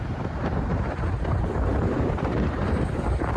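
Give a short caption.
Wind buffeting the phone's microphone while riding pillion on a moving motorbike, with road and traffic noise underneath.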